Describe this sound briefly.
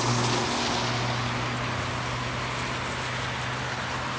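Road traffic.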